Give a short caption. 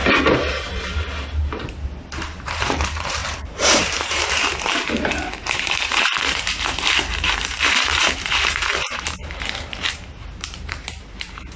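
Plastic piping bags crinkling as they are handled.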